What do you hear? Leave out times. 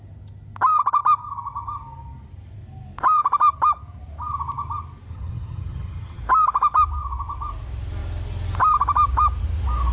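Zebra dove (perkutut) singing at close range.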